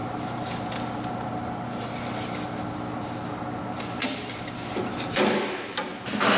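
Thin aluminum body panel handled and flexed by hand and set against the buck: a few light clicks, a sharp metallic tap about five seconds in, then a brief scraping rush as the sheet rubs into place, over a steady background hum.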